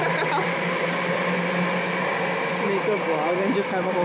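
A steady low mechanical hum with an even airy noise, with brief snatches of voices just after the start and again near the end.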